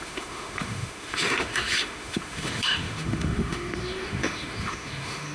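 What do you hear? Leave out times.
Small birds chirping with short, high, falling notes, repeated many times, along with a few sharp knocks.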